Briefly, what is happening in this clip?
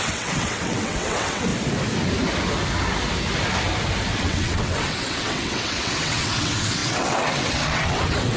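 High-pressure car-wash wand spraying water onto a van's body: a steady rush of spray that rises and falls in level as the jet moves.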